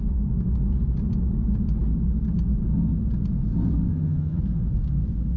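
Mercedes-AMG GT S on the move, heard inside the cabin: a steady low rumble from its twin-turbo V8 and the road, with light irregular ticks over it.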